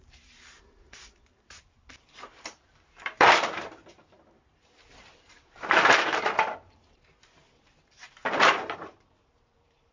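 Old wooden planks dropped onto a pile on concrete, clattering loudly three times about two and a half seconds apart, with a few small knocks and rustles before.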